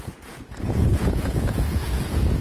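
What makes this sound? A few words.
wind noise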